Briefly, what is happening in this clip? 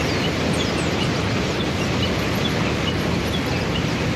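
Steady rushing of a waterfall and rapids pouring over rocks.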